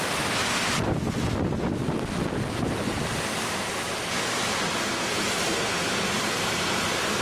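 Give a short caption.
Hurricane-force wind and driving rain: a loud, steady roar of wind and rain.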